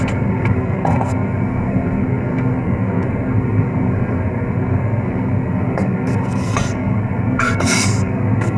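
A fork scraping and clicking against a metal pot as boiled noodles are pushed out of it into the soup, a few light metallic scrapes early and more near the end, over a steady low hum.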